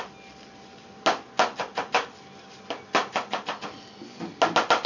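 Large kitchen knife chopping fresh leafy greens on a plastic cutting board: three quick runs of sharp knocks with short pauses between, the last run the fastest.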